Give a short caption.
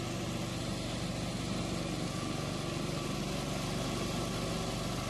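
Walk-behind lawn mower's small engine running steadily as it cuts through tall, overgrown grass.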